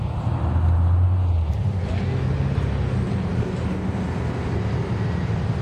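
Articulated city bus accelerating away, its engine note stepping up in pitch as it pulls off, with street traffic noise around it.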